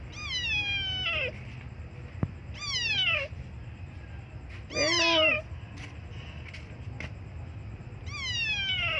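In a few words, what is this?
kitten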